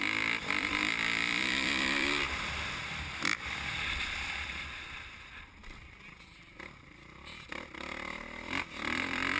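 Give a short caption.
Motocross dirt bike engine ridden hard on a dirt track, repeatedly revving up under throttle and falling off as the throttle is closed. The pitch rises and falls with each burst.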